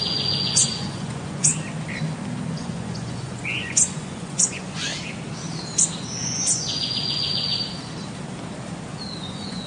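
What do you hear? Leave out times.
Birdsong soundtrack.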